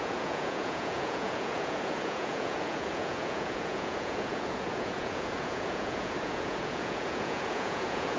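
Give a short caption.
Small wind-driven waves washing onto a sandy beach at the water's edge: a steady, gentle surf wash that swells softly and eases off several times, with no sharp breaking crashes.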